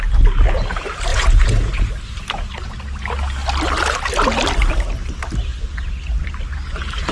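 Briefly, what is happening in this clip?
Water swishing and splashing around a fishing kayak on a creek, over a low steady rumble.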